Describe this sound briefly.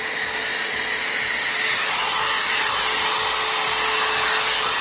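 Hot-air round blow brush running steadily.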